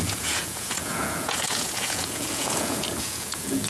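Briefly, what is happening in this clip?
Plastic sauce sachet being squeezed out into a small dish.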